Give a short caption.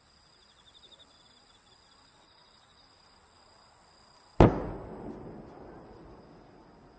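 A large aerial firework shell fired from its mortar.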